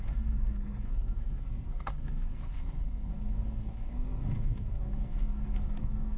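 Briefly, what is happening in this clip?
An off-road 4x4's engine running steadily over a low rumble.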